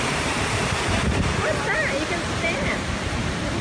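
Water falling over an artificial rock waterfall, a steady rushing. Voices come in briefly about halfway through.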